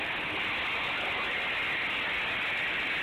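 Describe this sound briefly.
Arena crowd cheering and screaming, heard as a steady, distorted wall of noise through an overloaded camcorder microphone.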